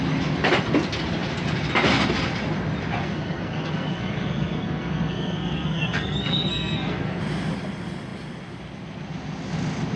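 Passenger train running on the rails, heard from inside the carriage as another train passes close alongside: a steady rumble with a few sharp knocks in the first two seconds and a thin wheel squeal from about three to seven seconds in.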